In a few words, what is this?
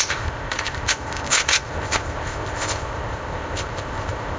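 machine gun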